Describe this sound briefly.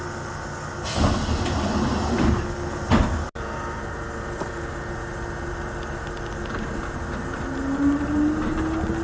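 Yamaman Yukarigaoka Line people-mover train running on its elevated track, heard from inside the cab: steady running noise.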